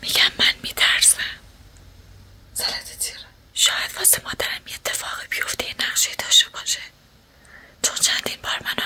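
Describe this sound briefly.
A woman whispering in short phrases with brief pauses between them.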